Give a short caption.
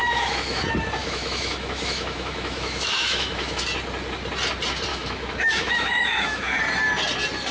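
Suction-feed paint spray gun hissing steadily with compressed air as it sprays the truck's body panels.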